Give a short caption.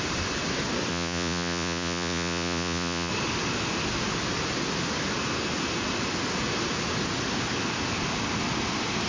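Steady roar of water pouring over a dam spillway into the river.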